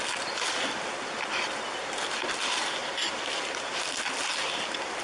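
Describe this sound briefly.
Small knife slicing green onions against a wooden plate.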